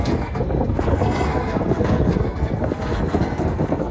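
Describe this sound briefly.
Vehicle engine and road rumble from a vehicle driving alongside the race, with indistinct voices over it and louder swells now and then.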